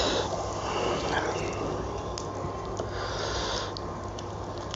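A person sniffling through the nose several times while eating, each sniff a short breathy hiss, with a couple of faint clicks of fingers against the plate. The sniffling is a runny nose from eating hot green chillies.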